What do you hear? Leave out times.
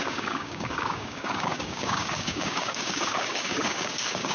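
Hoofbeats of a horse cantering on a sandy track strewn with fallen leaves, a quick run of dull thuds.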